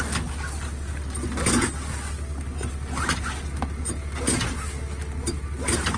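Stels Capitan snowmobile being started in deep frost, around minus 30 °C, without the engine catching: a few short, sharp starting attempts, the clearest about one and a half, three and four seconds in, over a steady low hum.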